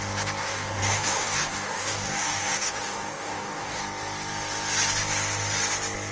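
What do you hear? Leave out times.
Motorised crop sprayer running with a steady humming drone.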